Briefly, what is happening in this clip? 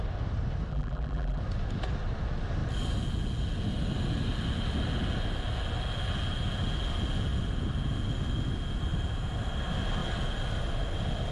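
Wind rushing over the microphone and a steady rumble from a moving bike.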